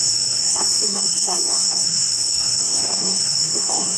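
Dense, unbroken chorus of tropical insects: a continuous high-pitched buzzing drone.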